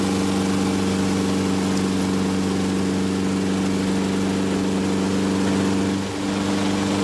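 Helicopter's engine and rotor droning steadily, heard from on board. The level dips briefly about five and a half seconds in.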